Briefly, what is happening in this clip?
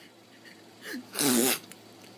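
People blowing raspberries, loud mouth-made fart noises.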